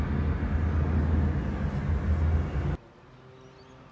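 Road noise of a moving vehicle: a steady low rumble with a hiss above it. It cuts off suddenly about three seconds in, leaving quiet with a faint steady hum.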